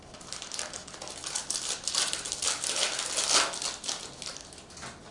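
Foil wrapper of a Mosaic soccer trading-card pack being torn open and crinkled by hand: a dense crackling that builds about a second in and dies away near the end.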